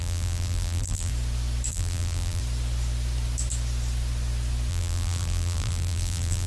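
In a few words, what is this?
computer clicks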